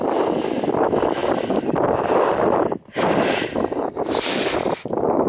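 Rustling and wind noise on the microphone of a handheld camera carried across an open field. It is loud and steady, with a brief drop about three seconds in.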